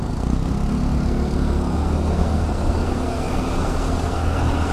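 Small two-wheeler engine running steadily at riding speed, over a strong low rumble of wind and road noise.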